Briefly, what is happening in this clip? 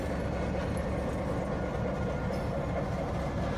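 Slow freight train of covered hopper cars rolling past.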